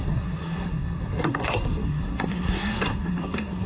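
A small electric motor running with a steady low hum, with a few sharp clicks and knocks in the second half.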